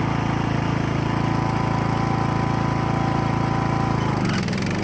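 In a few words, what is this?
lawn tractor engine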